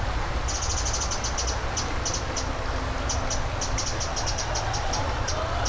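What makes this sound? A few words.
cricket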